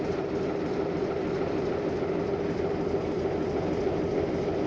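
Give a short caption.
Diesel-hauled passenger train running along the line, with a steady hum at an even level throughout.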